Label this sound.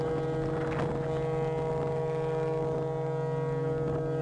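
ship horn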